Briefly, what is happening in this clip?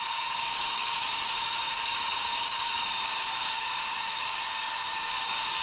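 Electric stand mixer running at high speed with a steady whine, its balloon whisk whipping egg whites and sugar into meringue.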